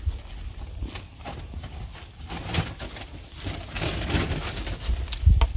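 Rustling and light knocks of someone moving about inside a cargo van and climbing out of it, getting busier past the middle, with a few low thumps near the end.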